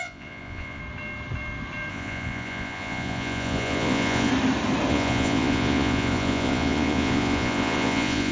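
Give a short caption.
Level-crossing bells ringing steadily as a V/Line VLocity diesel multiple unit approaches.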